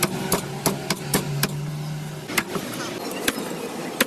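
A cleaver chopping roast pork on a chopping block: sharp single strikes, about three a second for the first two seconds, then sparser, over a steady background of voices and street noise.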